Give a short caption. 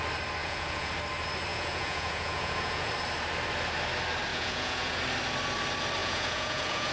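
Class 57/3 diesel locomotive's EMD V12 two-stroke engine working hard as it pulls a train away.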